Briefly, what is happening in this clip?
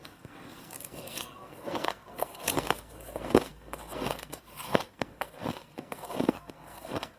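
Crushed ice being bitten and chewed, close-miked.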